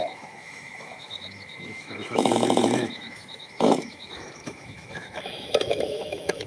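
Model-aircraft glow engine coughing briefly during a start attempt: a rapid run of firing pulses lasting under a second about two and a half seconds in, then a single short pop near four seconds, without catching.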